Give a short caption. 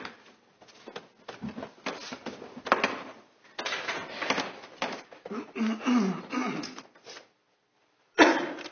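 Scattered rustling, shuffling and small voice noises such as coughs and murmurs as choir members stand and move into place.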